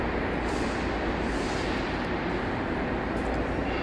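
Sandwich panel production line running: a steady mechanical noise from the roll-forming section's rollers and chain drives as the panel passes through, over a constant low hum.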